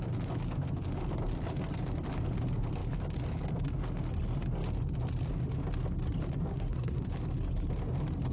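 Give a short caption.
A car driving in rain: a steady low rumble of engine and tyres with many small ticks of raindrops hitting the car.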